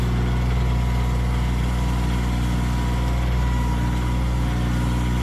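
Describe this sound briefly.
Compact tractor engine running steadily while it carries a log on its front loader.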